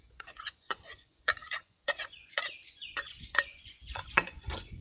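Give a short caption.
A metal spoon clinking and scraping against a small stainless-steel bowl in a quick run of sharp clicks as herb marinade is spooned out.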